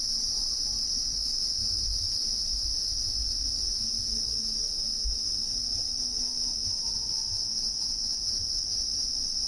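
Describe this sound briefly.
Crickets chirring in a steady, unbroken high-pitched trill, with a few soft low thuds.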